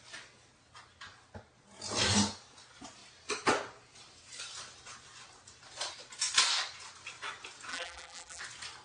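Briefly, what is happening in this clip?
Cardboard and plastic packaging being handled: an irregular run of short rustles, scrapes and knocks as a turntable mat is slid out of its cardboard sleeve and the box is worked through.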